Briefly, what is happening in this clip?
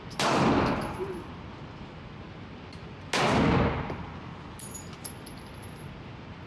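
Gunshots at a shooting range.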